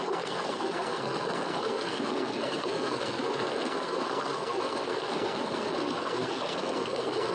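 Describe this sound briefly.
Water in a small ditch stream flowing steadily, an even rushing trickle.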